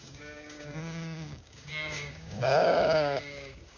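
Zwartbles sheep bleating three times, the last bleat the loudest, with a wavering pitch.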